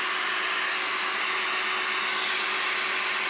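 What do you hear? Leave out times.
Stand-mounted electric diamond core drill running steadily as its core bit bores into the water tank's wall, cooled with water: a constant motor whine with one steady tone over a grinding hiss.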